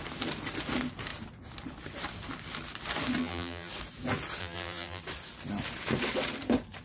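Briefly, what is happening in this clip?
Plastic packaging crinkling and rustling as a tripod in its bag is handled and unwrapped by hand, with a few sharp knocks now and then.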